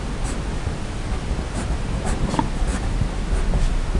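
Pencil lead scratching on paper in a handful of short, straight strokes, faint against room tone.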